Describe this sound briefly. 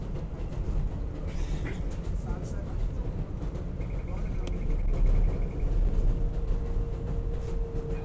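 R188 subway car of a 7 express train running, heard from inside the car.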